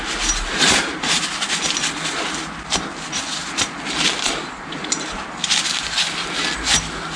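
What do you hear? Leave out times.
A cloth rag rubbing and wiping small, greasy metal parts of a motorcycle gear-shift toe peg, faint and irregular, with occasional light clicks as the parts are handled.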